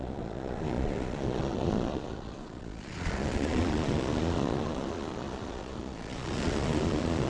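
Sea waves washing onto the shore, with wind buffeting the microphone. The surf swells in surges, one about two and a half seconds in and another about six seconds in.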